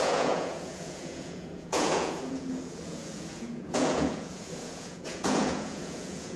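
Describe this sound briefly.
A trowel spreading adhesive on the back of an FRP panel.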